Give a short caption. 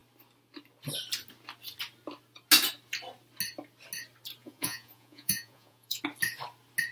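Close eating sounds of a person chewing a mouthful of rice noodles and papaya salad: irregular wet smacks and clicks, with a couple of louder ones.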